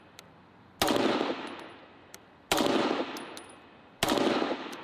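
Three 9mm pistol shots, evenly spaced about a second and a half apart, each with a long echo that fades before the next, fired slowly to zero a red-dot sight. The echo of a shot just before the start is still fading at the beginning, and faint light ticks fall between the shots.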